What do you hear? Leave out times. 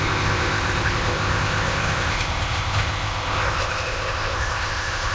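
Zetor 7245 tractor's four-cylinder diesel engine running steadily under load, heard from inside the cab while hauling a wheat trailer.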